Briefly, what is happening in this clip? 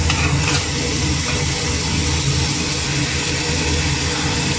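Raw meat pieces sizzling in a hot stainless pot as they are tipped in from a bowl and stirred with a wooden spoon, over a steady low hum.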